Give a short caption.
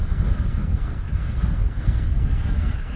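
Strong wind buffeting the microphone in a blizzard, with a Lada Niva's engine revving underneath, its note wavering as it ploughs through deep snow.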